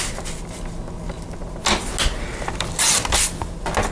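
Sliding-blade paper trimmer cutting a sheet of patterned paper: two sharp clicks a little under two seconds in, then a brief swish of the blade running through the paper about three seconds in, followed by a few lighter clicks.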